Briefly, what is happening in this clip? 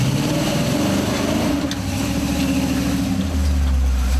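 Rock buggy's engine revving up and down again and again as it crawls and bounces up a boulder climb, the pitch swinging with each throttle blip.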